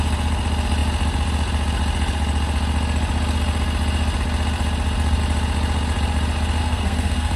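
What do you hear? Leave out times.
Norwood HD38 portable sawmill's engine idling steadily.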